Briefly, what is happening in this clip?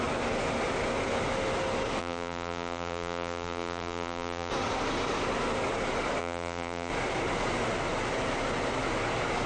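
Steady din of idling diesel coaches mixed with the even hiss of heavy rain, with no break or change.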